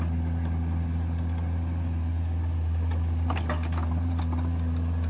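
Excavator's diesel engine running steadily, with a few short clicks or clanks about three and a half seconds in.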